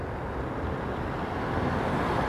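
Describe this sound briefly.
Loud fighter jet on takeoff.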